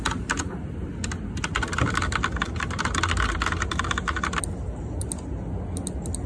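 Typing on a computer keyboard: quick, dense key clicks for about five seconds, thinning to a few scattered keystrokes, over a steady low background hum.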